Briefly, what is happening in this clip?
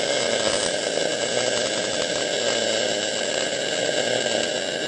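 Steady crackling hiss of a MIG welding arc laying a bead.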